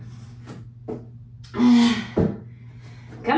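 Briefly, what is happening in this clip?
A woman breathing hard and grunting with effort while holding a plank.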